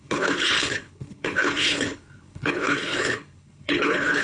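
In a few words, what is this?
knife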